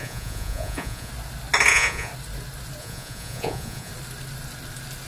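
Butter melting and sizzling in a hot frying pan, with one short, louder burst of noise about one and a half seconds in and a few faint ticks.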